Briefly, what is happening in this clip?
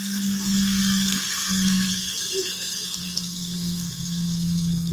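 Corn fritter batter deep-frying in hot oil: a steady sizzle with scattered crackles and pops.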